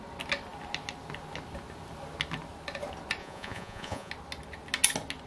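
Scattered light clicks and ticks of a hex driver and small screws being handled on the metal of an O.S. FF-240 Pegasus model engine during disassembly, with a sharper cluster of clicks about four and a half seconds in.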